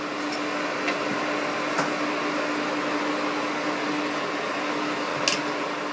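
Small desk circulator fan running with a steady hum and whir, with a couple of light ticks about one and a half and five seconds in.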